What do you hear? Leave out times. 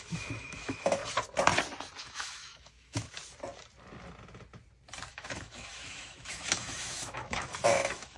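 Sheets of paper rustling and sliding as they are handled and laid into a stack, in irregular bursts.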